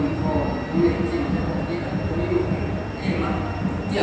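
A woman preaching a sermon through the pulpit microphone and the church's sound system, her speech continuing without a break over a low room rumble.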